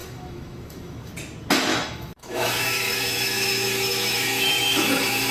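Electric meat band saw running steadily, its motor and blade giving a constant whine with several held tones. A brief loud burst of noise comes about one and a half seconds in, just before the saw's sound begins.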